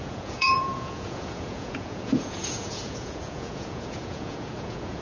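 A single sharp metallic clink with a short ring about two-thirds of half a second in. It is followed around two seconds in by a softer knock and a light metallic rattle lasting about a second. These are small steel pistol parts clinking together as they are handled during cleaning.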